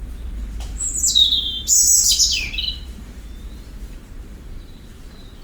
resident robin singing ... Reighton Nurseries ... the birds is resident and sings in the enclosed area by the tills ... it is not the only one ... lavalier mics clipped to bag ... background noise and voices ... the bird can negotiate the sliding doors ...